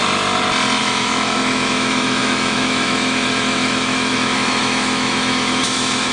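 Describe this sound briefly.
Small portable electric air compressor switched on: the motor and pump start abruptly and run steadily and loud.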